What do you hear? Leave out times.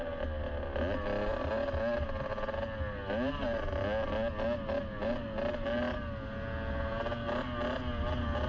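Kawasaki KX65's two-stroke single-cylinder engine running under riding load, its pitch repeatedly climbing and dropping as the throttle is opened and rolled off. Wind buffets the microphone throughout.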